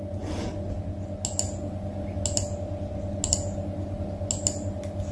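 Laptop keys clicking under a kitten's paws as it sits and shifts on the keyboard: light paired clicks about once a second, over a faint steady hum.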